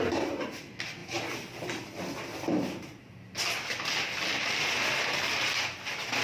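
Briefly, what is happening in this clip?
Crumpled brown kraft packing paper crackling and rustling as it is pulled out of a cardboard shipping box, with light knocks of the cardboard flaps.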